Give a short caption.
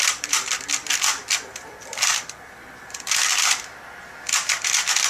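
Alpha 2 plastic 3x3 speedcube clacking as its layers are turned fast during a speedsolve, in quick bursts of turns with short pauses between.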